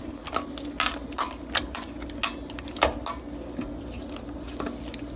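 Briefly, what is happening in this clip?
Hands working marinade into raw filet mignon in a metal pan.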